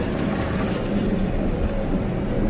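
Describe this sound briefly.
Water poured from a small clay bowl into a clay cooking pot of fried potatoes and masala, over a steady hiss.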